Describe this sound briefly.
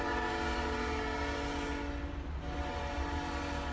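CSX diesel freight locomotive's air horn sounding a multi-note chord in long blasts at a grade crossing, heard from inside a vehicle's cab.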